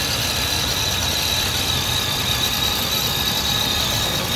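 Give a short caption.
Traxxas TRX-4 Sport RC crawler driving through long grass: a steady whine from the electric motor and geartrain over the rustle of its tyres in the grass.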